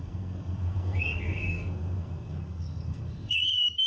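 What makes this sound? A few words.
thrush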